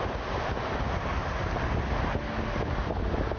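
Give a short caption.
Strong wind buffeting the microphone over breaking sea surf, a steady loud rush.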